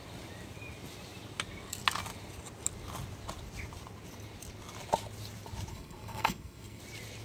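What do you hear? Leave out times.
Hand tools clinking and scraping against the metal parts of a rear shock absorber being taken apart: scattered sharp taps.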